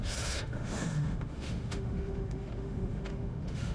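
A woman's short, breathy snort of laughter near the start, trailing off into low room noise.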